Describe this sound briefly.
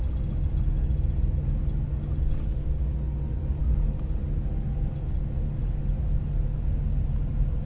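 Steady low rumble of a moving coach's engine and road noise, heard from inside the passenger cabin.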